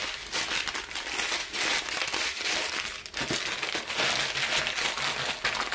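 Clear plastic packaging crinkling in the hands: a strip of sealed packets of diamond-painting drills being handled, with a continuous run of small crackles.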